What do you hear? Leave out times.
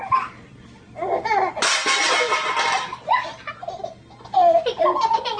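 Baby laughing in short bursts of giggles.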